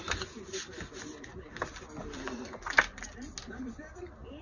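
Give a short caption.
Short, irregular rasps of a Stampin' Up Snail adhesive tape runner being rolled along a card insert, mixed with the rustle and light taps of cardstock being handled and pressed down.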